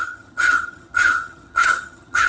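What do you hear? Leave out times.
Kundalini breath of fire done through an O-shaped mouth.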